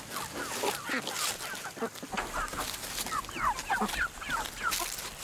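Flock of white chickens clucking and chattering in a wire-mesh pen, many short calls overlapping with no pause.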